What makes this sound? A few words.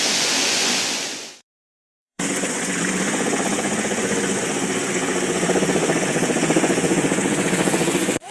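waterfall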